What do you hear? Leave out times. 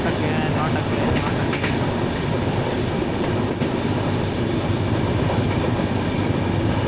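Sealdah Duronto Express passenger coach running along the track, heard from its open doorway: a steady rumble of wheels on the rails with the clickety-clack of rail joints.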